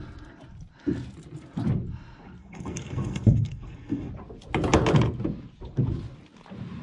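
Irregular knocks and thuds, with a few short rustling bursts between them; the loudest is about four and a half seconds in.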